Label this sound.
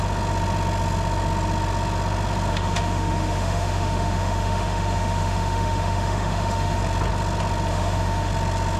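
chainsaw; excavator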